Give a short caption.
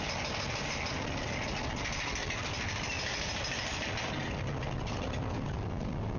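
Wild mouse roller coaster car climbing the chain lift hill: a steady, loud mechanical rattle of the lift, mixed with voices and fairground noise. The sound grows a little duller in its upper range near the top of the climb.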